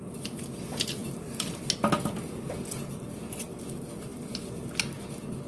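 Metal garlic press clicking and scraping against a mixing bowl as crushed garlic is worked off it into raw eggs: scattered light taps, with a small cluster about two seconds in.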